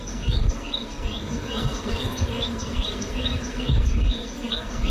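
A bird repeats a short rising chirp about twice a second, over the low hum of Indian honeybees (Apis cerana indica) from an opened hive as a comb frame is lifted out. There are two dull low thumps, about half a second in and around four seconds in.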